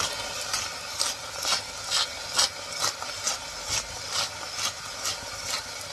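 Salt grinder being twisted over a pot, making about two even grinding strokes a second.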